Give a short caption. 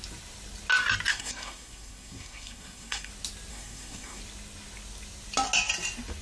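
Stainless steel ladle and bowls clinking as curry is served: scattered sharp metallic clinks, each with a short ring.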